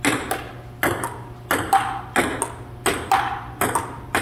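Table tennis rally: the ball clicking off the table and the paddles in a steady back-and-forth, about three hits a second, some with a short ring.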